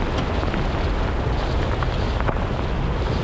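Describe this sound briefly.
Wind buffeting the camera's microphone during a downhill ski run, over the steady hiss and scrape of skis sliding on snow.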